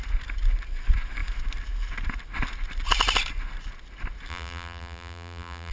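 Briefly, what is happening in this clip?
Footsteps and body movement through dry fallen leaves, with a steady low rumble of wind and handling on a body-worn action camera's microphone.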